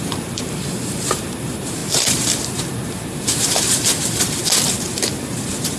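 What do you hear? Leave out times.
Turkey vulture's wing feathers rustling and flapping as it moves its partly spread wings.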